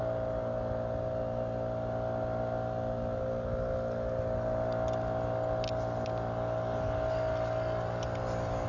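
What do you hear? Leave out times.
A steady mechanical drone held at one pitch throughout.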